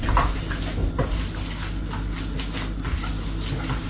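Hands kneading a wet minced pork-and-beef mixture, just moistened with a little water: faint soft squelches and small clicks, over a steady low hum.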